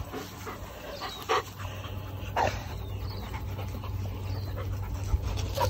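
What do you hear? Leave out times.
Small curly-coated puppy panting quietly.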